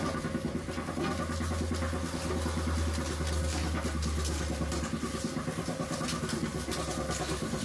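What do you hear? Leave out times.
Motorized sugarcane mill running with a steady mechanical hum, with irregular cracks and snaps as whole cane stalks are fed through its rollers to press out the juice.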